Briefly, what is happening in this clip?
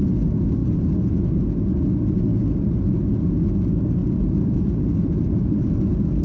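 Steady, loud low rumble of a Boeing 737-800's cabin, the CFM56 engines and airflow heard from a passenger seat. It stays constant throughout.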